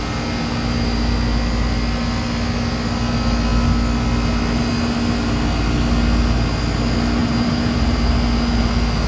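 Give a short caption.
2004 Goodman 12 SEER 3.5-ton heat pump outdoor unit running steadily during its defrost cycle: a constant hum over an even running noise, with no sudden changes.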